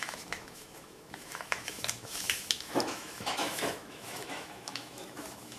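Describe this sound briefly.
Paper being folded and creased by hand: scattered rustling and crinkling of paper, with light taps and clicks on the table.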